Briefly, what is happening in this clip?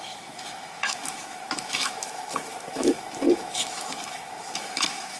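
A metal spoon scraping and knocking inside an aluminium cooking pot as thick cooked grain porridge is spooned out onto a plate. Irregular sharp clicks and scrapes.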